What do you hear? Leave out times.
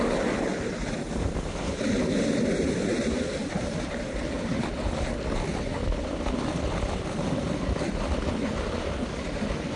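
Wind buffeting a phone microphone over the hiss and scrape of someone sliding down packed, groomed snow.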